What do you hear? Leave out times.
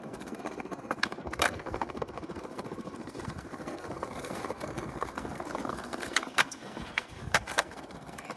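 Skateboard wheels rolling on concrete pavement, with several sharp clacks of the board popping and landing.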